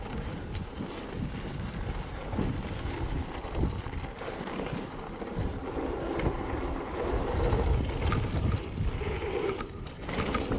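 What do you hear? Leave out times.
Wind buffeting the microphone over an uneven rumble and rattle from a mountain bike riding down a trail.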